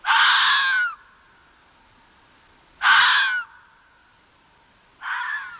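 Red fox giving three harsh, screaming calls a few seconds apart. The first is the longest and the last is quieter.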